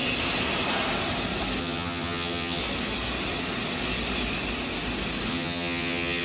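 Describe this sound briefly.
A MIG welding machine's cooling fan running steadily with a low hum.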